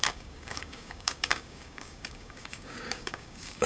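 Soft plastic penny sleeve crinkling faintly as a baseball card is pushed into it, with a few scattered light clicks and rustles.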